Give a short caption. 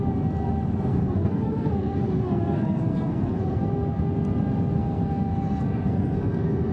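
Airbus A320 cabin noise on approach: a steady roar of airflow and engines.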